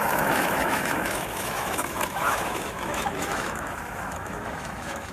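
Skateboard wheels rolling on asphalt right past the camera, a steady rolling noise that slowly fades as the board moves away.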